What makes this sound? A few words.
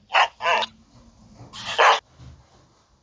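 rooster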